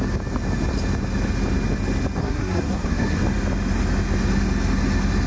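Steady, loud low engine drone with an even hum, unbroken throughout.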